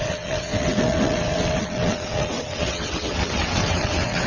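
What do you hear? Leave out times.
High-pressure washer jet spraying water onto a car's body and tyres, a constant hiss of spray over the steady hum of the washer's pump motor.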